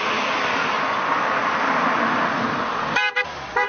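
Black Volvo sedan driving up, a steady rush of road noise, then its car horn honking twice in short toots near the end.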